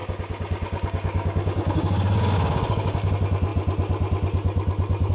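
Royal Enfield Classic 350 BS6's single-cylinder engine idling through its stock exhaust, a steady run of even pulses. It gets louder for a moment about one and a half seconds in, then settles back.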